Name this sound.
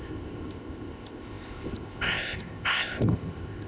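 crow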